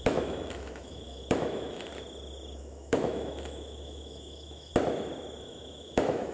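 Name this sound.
fireworks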